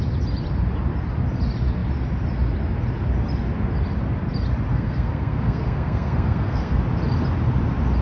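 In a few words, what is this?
bird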